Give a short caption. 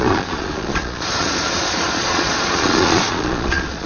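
Hot-water-extraction carpet-cleaning wand hissing as it sprays and sucks water through the carpet in repeated passes.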